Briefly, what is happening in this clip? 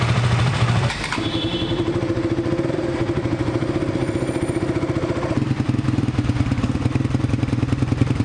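Motorcycle engines running in several short clips cut one after another.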